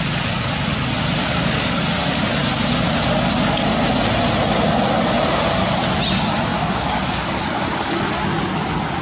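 Steady outdoor rushing noise like passing road traffic, swelling to a peak around the middle and easing off again, with a faint short high chirp a little past halfway.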